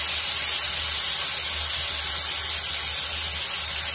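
Hot oil sizzling steadily in a wok as sliced onions and whole spices (bay leaf, cinnamon, cardamom, cloves) fry.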